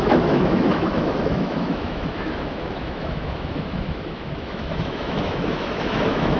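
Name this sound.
sea waves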